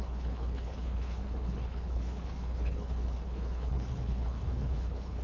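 Steady low hum of room noise.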